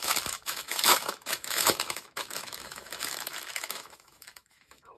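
Small clear plastic zip-lock bags of leftover diamond-painting drills crinkling as they are handled, fading out near the end.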